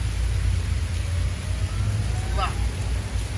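Steady rushing of water cascading over a stone fountain wall, heard as a constant deep rumble with a hiss above it.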